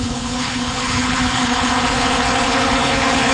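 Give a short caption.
Hubsan H501S quadcopter's brushless motors and propellers humming steadily in flight, heard from the camera mounted under the drone.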